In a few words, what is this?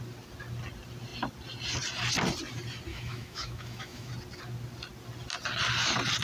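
paper page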